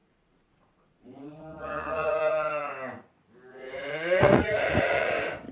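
Calf mooing twice in long calls, the second louder and rising in pitch.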